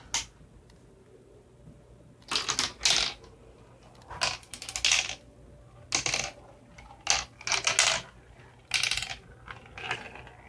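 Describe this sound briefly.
Glass marbles clattering through a plastic marble run.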